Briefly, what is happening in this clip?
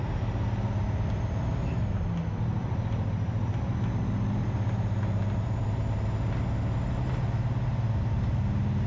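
Semi truck driving: a steady low engine drone over road noise.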